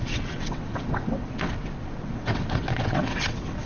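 Paper booklets and a cardboard kit box being handled: scattered soft rustles and light clicks, with one sharp tick about one and a half seconds in and a busier patch of rustling in the second half.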